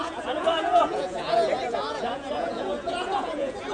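Several voices talking and calling out over one another: chatter with no other sound standing out.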